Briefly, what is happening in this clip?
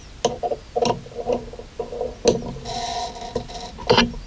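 1960s Swiss Lesto Scintilla lathe switched on.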